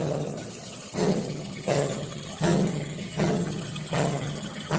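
Water sloshing and splashing in a tub in repeated surges, about one every three quarters of a second, as a pressurised car air-conditioning compressor is dipped and moved about in it during a submersion leak test.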